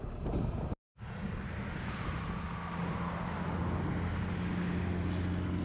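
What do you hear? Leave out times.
Motor scooter ride: engine drone with wind rushing over the microphone.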